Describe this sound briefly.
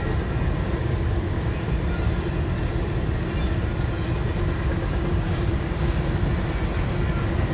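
Freight train passing.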